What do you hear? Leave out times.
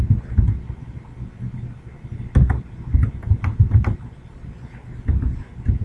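Computer mouse clicking, with irregular dull low thumps and a few sharper clicks from the mouse and desk.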